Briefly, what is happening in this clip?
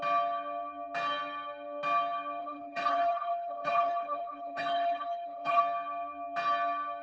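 A swinging bronze church bell rung close up in its wooden belfry frame.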